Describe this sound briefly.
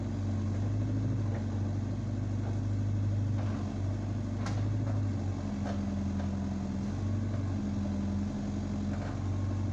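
Caterpillar 422F backhoe loader's four-cylinder diesel engine running steadily as the backhoe digs, its note shifting up and down as the arm works.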